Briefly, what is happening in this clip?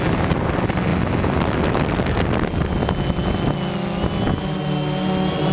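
DJI Phantom 2 quadcopter's motors and propellers running in flight, a steady drone mixed with wind rushing over the microphone.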